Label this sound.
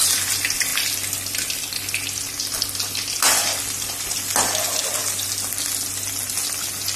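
deep frying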